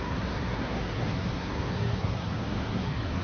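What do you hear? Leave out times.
Steady rush of a waterfall's falling water.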